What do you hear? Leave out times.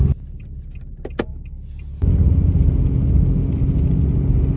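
Truck engine and road noise heard from inside the cab while towing a trailer, a steady low drone.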